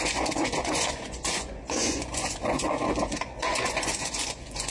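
Pizza wheel cutter rolling through a crisp baked chicken crust topped with romaine lettuce, on parchment paper: irregular crunching and crackling clicks, with a few sharper crunches about half a second, two seconds and three and a half seconds in.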